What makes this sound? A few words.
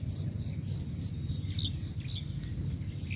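insect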